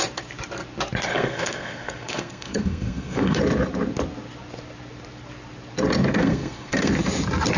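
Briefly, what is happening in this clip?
Metal clicks and rattles of a just-picked American Lock 1100 padlock and lock picks being handled and taken out of a vise.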